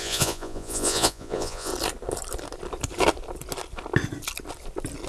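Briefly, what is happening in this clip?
Close-miked chewing of a mouthful of poutine (fries, cheese curds and gravy), an irregular run of crunching and clicking mouth sounds.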